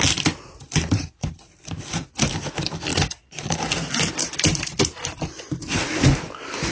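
Packing tape on a cardboard box being cut with scissors and torn open: irregular scratchy tearing and crinkling with sharp clicks.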